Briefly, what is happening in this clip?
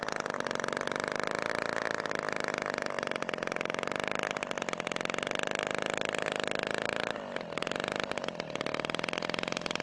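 The 3W-55 single-cylinder two-stroke petrol engine of a giant-scale model Spitfire, running steadily at low throttle.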